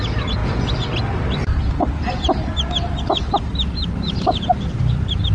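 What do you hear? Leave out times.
Newly hatched chicks peeping steadily in short, high, falling notes.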